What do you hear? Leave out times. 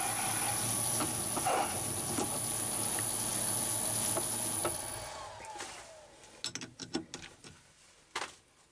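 Metal clicks and knocks as a brass part is set in a mini lathe's four-jaw chuck and the chuck key is worked.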